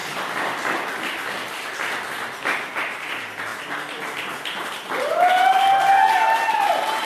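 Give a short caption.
A group of people applauding steadily.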